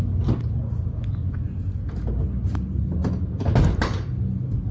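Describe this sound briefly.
Scattered knocks and clanks of an old sectional garage door as its sections are worked loose and taken down, over a steady low rumble.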